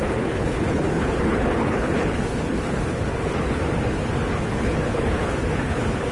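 Fagradalsfjall volcano erupting: a steady, loud, deep roar from the lava-filled crater, with no breaks or separate bangs.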